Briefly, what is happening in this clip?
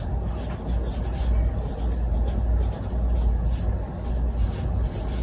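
Writing: faint, irregular scratchy strokes of a pen or marker, over a low steady hum.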